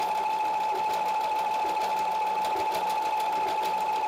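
Brother electric sewing machine running at a steady speed, sewing an overlock stitch along a fabric edge: a steady, high motor whine with fast, even needle ticking.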